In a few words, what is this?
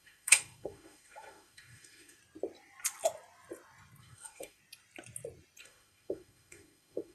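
gum chewing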